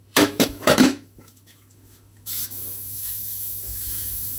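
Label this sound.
aerosol spray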